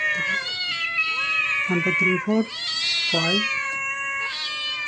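Several kittens meowing at once, their high calls overlapping almost without a break, with two short lower calls near the middle.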